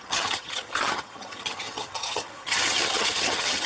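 Thin plastic shopping bag rustling and crinkling as hands rummage inside it. There are a few short bursts at first, then a longer, louder stretch of crinkling near the end.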